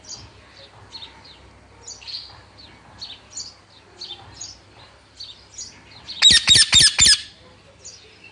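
Indian ringneck parrot calling: a quick run of about five loud calls about six and a half seconds in. Faint, scattered bird chirps can be heard between them.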